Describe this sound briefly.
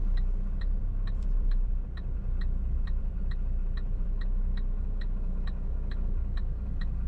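Iveco truck's diesel engine running, heard inside the cab while driving.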